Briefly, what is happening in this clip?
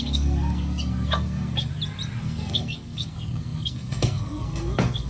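Ayam kampung chicks giving short, high peeping chirps while they and the hen peck rice off concrete, with scattered sharp pecking ticks.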